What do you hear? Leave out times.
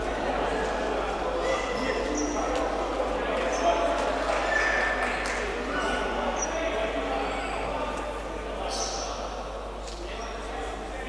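Distant, echoing chatter of players' voices in a large indoor sports hall.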